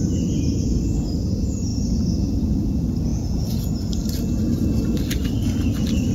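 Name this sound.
footsteps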